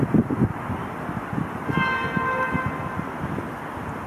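Wind buffeting the microphone in irregular low gusts. About halfway through, a faint steady pitched tone is held for about a second.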